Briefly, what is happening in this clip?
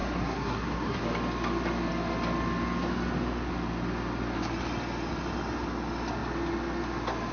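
New Holland compact tractor's diesel engine running steadily while the front loader works, with a few sharp knocks.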